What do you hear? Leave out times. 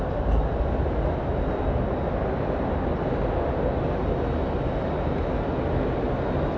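Steady rumbling hiss of railway station ambience, with no distinct events.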